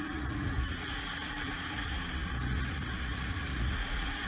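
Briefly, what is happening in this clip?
Ski-Doo snowmobile engine running under way.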